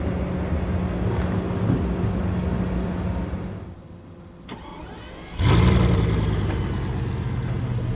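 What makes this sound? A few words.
car engine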